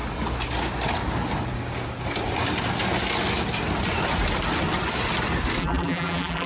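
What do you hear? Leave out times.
Rustling, scraping and knocking as something bulky is carried and handled by hand.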